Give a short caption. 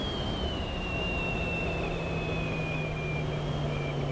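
Kawasaki Z1000SX (Ninja 1000) inline-four engine running on a light, steady throttle just after accelerating. Its pitch sinks slowly.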